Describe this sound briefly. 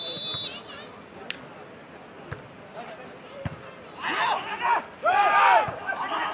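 Players and spectators shouting and cheering during an outdoor volleyball rally, with sharp slaps of hands hitting the ball.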